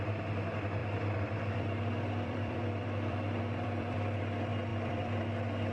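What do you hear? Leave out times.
Vacuum blender's motor running steadily at full speed, puréeing cherries with soaked dates and figs into a thick fruit spread. Its steady hum shifts slightly in pitch a few times as the mix thickens and churns.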